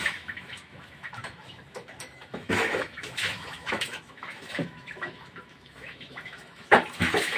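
Water splashing and sloshing in a flooded underground concrete pit, in irregular splashes, with a sudden sharp impact about seven seconds in followed by louder splashing.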